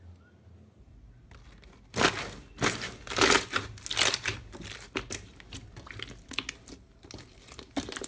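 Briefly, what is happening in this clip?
Slime being squeezed and worked by hand, giving crackling, crinkling and popping sounds. The sound comes in several long bursts with short gaps between them.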